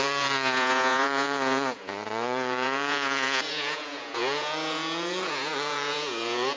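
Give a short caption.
Snow bike engines, dirt bikes on ski-and-track conversions, revving up and down over and over, the pitch rising and falling with the throttle. The sound is broken by several abrupt cuts.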